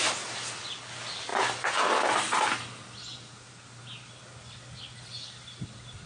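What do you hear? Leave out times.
Wind buffeting the microphone in two gusts.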